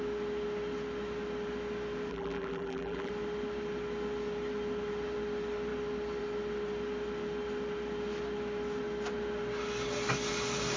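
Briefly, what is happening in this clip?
Bandsaw running with a steady hum.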